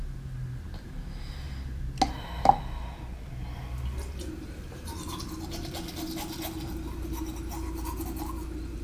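Teeth being brushed with a toothbrush: a scratchy scrubbing through the middle, with a steady low hum under it. Two sharp clicks come just before, about two and two and a half seconds in.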